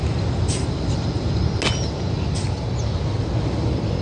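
Steady low outdoor rumble with a single sharp slap about two seconds in.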